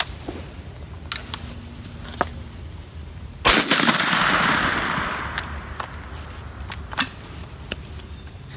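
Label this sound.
shotgun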